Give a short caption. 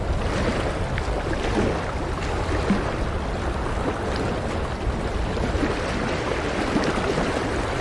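Running water of a stream, a faint steady rush that swells and eases now and then.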